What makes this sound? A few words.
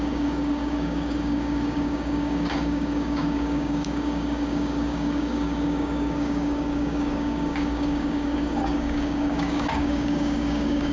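computer keyboard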